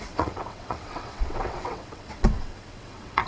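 Handling noise on a workbench: a few scattered light clicks and knocks, two of them with a dull thump.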